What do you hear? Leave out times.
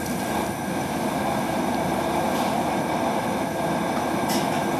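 Gas burner under a homebrew kettle running with a steady roar, the wort in the kettle at a rolling boil.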